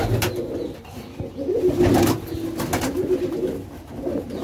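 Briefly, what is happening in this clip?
Domestic pigeons cooing over and over in a small enclosed loft. Now and then there are sharp wing-flaps and scuffles as birds are handled and caught.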